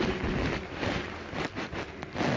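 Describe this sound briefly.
Irregular rustling and crackling with scattered small clicks and knocks, typical of footsteps and of handling noise from the phone as it is carried along.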